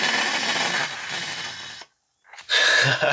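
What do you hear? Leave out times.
3D-printed compressed-air piston engine running on air from a bottle at 30 psi.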